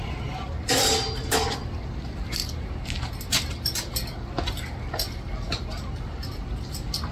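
Metal tools and parts being handled and set down: one loud ringing clank about a second in, then a string of lighter clicks and taps over a low steady hum.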